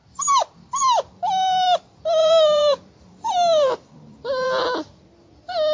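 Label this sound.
dog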